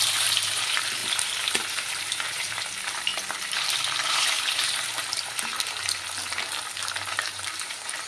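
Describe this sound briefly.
Small tangra fish dropped into hot mustard oil in a kadai, starting at once to fry with a loud, steady sizzle. A metal spoon now and then taps and scrapes against the pan as the fish are spread out.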